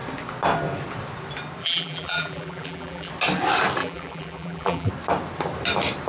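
A ladle knocking and scraping against a cooking pot and a ceramic bowl as soup with crab and vegetables is served: a series of sharp clinks and knocks, a couple with a short ring, and a brief splash of broth about three seconds in.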